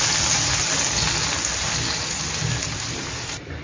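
Hot ghee with fried almonds and cloves sizzling after being poured into a pan of milk kheer: a steady hiss that slowly dies down and cuts off suddenly near the end.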